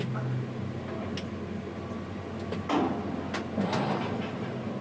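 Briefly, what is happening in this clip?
Steady low machine hum inside a tower crane's cab.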